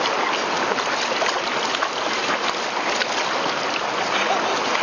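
Stream water running and splashing over rocks, a steady rushing sound, with scattered short clicks on top.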